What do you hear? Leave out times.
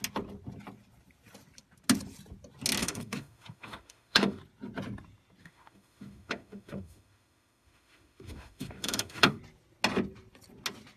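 Hand ratchet and socket clicking in runs of back-and-forth strokes, with short pauses between, as bolts inside a car door shell are undone.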